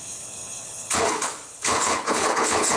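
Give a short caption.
A steady electrical buzz.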